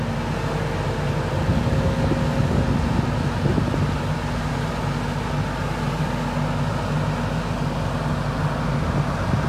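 A Volvo tracked excavator's diesel engine runs with a steady drone as it works its demolition grab. A light knock comes about three and a half seconds in.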